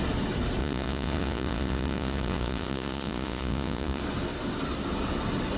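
Steady low rumbling background noise with no distinct events, in keeping with a roadside pull-over with traffic about.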